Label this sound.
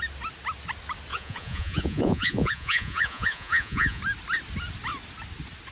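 puppy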